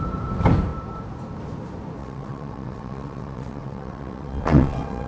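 Interior running sound of a Fukuoka City Subway Series 2000 car with its Hitachi GTO-VVVF traction inverter: a low rumble with a high inverter whine that fades out about a second in. Two sharp thuds come about half a second in and near the end, and a new set of wavering inverter tones starts just after the second thud.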